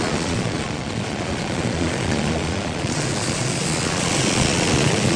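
Steady rushing of surf and wind, with wind buffeting the microphone.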